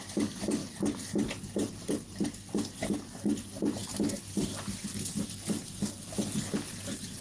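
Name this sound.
dog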